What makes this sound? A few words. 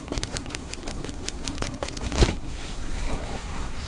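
cat toy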